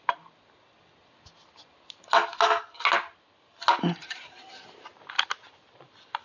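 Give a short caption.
Handling noise from a plastic EMF meter being pressed and moved on a granite countertop: a string of sharp, unevenly spaced clicks and taps with soft rubbing between them.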